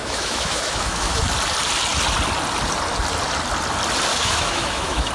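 Small River Thames wavelets lapping and washing on the shingle foreshore, a steady watery wash that swells a little now and then. Irregular low rumbles run underneath it.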